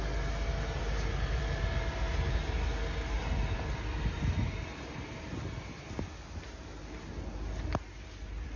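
Low rumbling wind noise on a phone microphone outdoors, with two sharp clicks near the end, the second louder.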